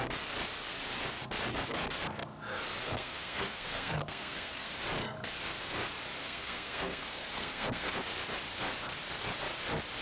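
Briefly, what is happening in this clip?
Loud, steady hiss like static or white noise, broken by a few brief dips.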